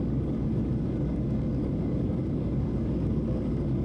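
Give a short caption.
Steady cabin noise of a Boeing 737-800 descending on approach, heard from a window seat beside the wing: the CFM56-7B jet engines and rushing airflow make an even, low-pitched drone with a faint steady hum in it.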